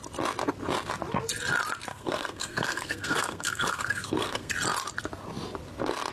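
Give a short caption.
Shaved ice with passion fruit pulp and seeds being crunched and chewed close to the microphone: a rapid, uneven run of crisp crunches.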